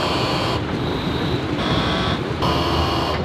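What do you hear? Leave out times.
Concrete mixer truck running as wet concrete slides down its discharge chute.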